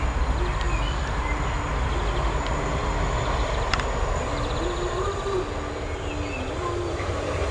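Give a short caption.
Steady low rumble of rail traffic, with a faint held tone that steps up and down in pitch.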